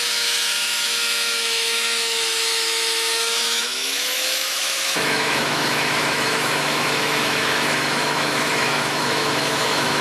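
Angle grinder with an abrasive disc grinding a wooden board. Its motor pitch dips as the disc bites in and climbs again about three and a half seconds in. About four and a half seconds in, it gives way to a belt grinder sanding the edge of a thin wooden board: a steady motor hum under a loud, rough sanding hiss.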